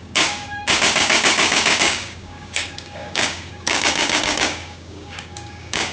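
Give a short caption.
Handheld chiropractic adjusting gun firing against the lower back.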